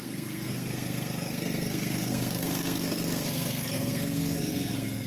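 A motor vehicle engine running close by with a steady low hum, growing louder over a few seconds, then dropping off sharply near the end.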